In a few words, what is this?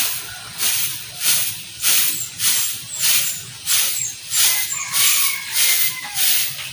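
broom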